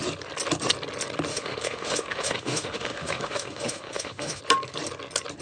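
Metal ladle stirring and pressing boiling stinging-nettle greens in a metal cooking pot, clinking and scraping against the pot in quick, irregular strokes, as the thick stalks are worked so they soften fully.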